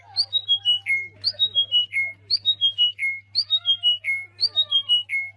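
A songbird singing a short phrase of clear whistled notes that step down in pitch, a high note followed by lower steps and a low final note, repeated about once a second.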